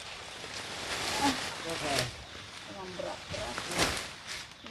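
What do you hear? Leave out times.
Rustling and crunching through dry leaf litter and undergrowth, with scattered sharp clicks and faint voices.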